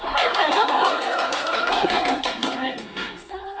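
A small audience applauding for about three seconds, rapid dense clapping with women's voices over it, then dying away just before the end.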